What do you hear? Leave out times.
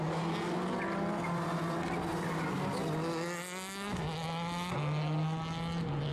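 Ford Focus WRC rally cars' turbocharged four-cylinder engines running hard on track. The engine note climbs and drops repeatedly as the cars accelerate and shift.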